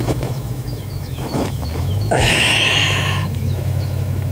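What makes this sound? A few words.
person falling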